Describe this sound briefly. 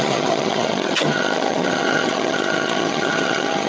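A wheel loader's engine running steadily.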